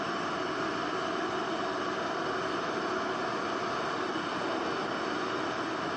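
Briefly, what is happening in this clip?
Daejeon Metro Line 1 train running through a tunnel: steady rumble of wheels on rail with a continuous droning hum.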